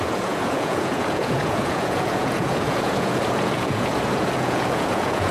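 A fast-flowing river rushing steadily.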